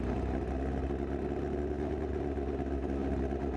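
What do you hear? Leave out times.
Midget race car's engine heard from onboard, running at low revs as the car rolls slowly off the track after its run.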